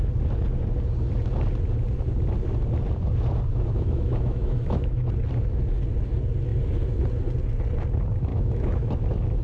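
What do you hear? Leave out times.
Wind rushing over the microphone of a handlebar-mounted camera on a moving road bike, a loud, steady low rumble with frequent small clicks and rattles.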